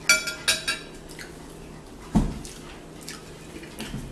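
A metal fork clinks against a dinner plate two or three times in quick succession within the first second. A dull thump on the table follows about two and a half seconds in.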